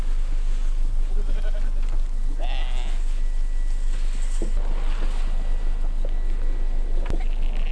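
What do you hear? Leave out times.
A flock of fattening lambs bleating several times.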